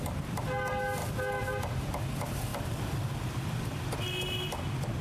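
A vehicle horn beeps twice in quick succession about half a second in, and another, higher-pitched horn beeps briefly near the end, over a steady low rumble of traffic. Sharp cleaver chops on a wooden chopping block sound through it.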